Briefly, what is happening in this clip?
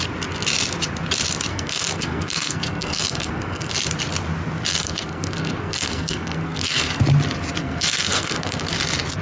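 Hands squeezing and pulling thick slime, making irregular sticky crackles and tearing sounds.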